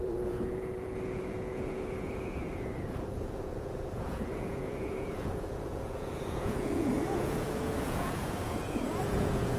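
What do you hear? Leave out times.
Motorcycle engine running at a steady cruising speed under wind rush on the onboard camera's microphone; its pitch holds nearly level, with only small rises and dips.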